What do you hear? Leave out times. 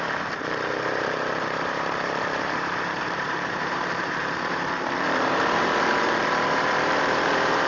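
Matchless G50 single-cylinder four-stroke racing engine under hard acceleration, its pitch rising in long sweeps and dropping briefly at each upshift.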